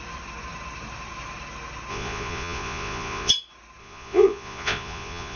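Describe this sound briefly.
Wood lathe running at low speed with a steady motor hum.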